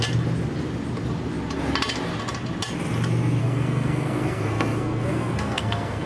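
Scattered metal clinks and knocks as the pan of an overlock sewing machine is fitted to its upturned table, over a steady low hum.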